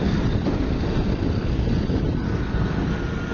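Steady wind rumble on the microphone of a moving scooter, mixed with road and traffic noise.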